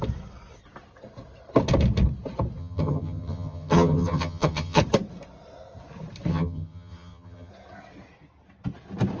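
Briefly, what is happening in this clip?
Irregular knocks and clunks, about ten spread unevenly, with quieter shuffling between; no saw engine is running.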